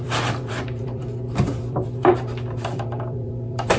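Thin plastic 1020 seed tray and a plastic gallon jug of water being handled: rubbing and crinkling of flimsy plastic as the cheap tray flexes under the weight, with one sharp knock about two seconds in and a couple of clicks near the end, over a low steady hum.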